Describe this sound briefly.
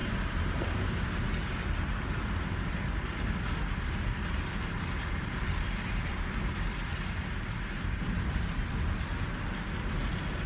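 Steady low rumble of tyres, engine and wind heard inside a van's cabin at motorway speed.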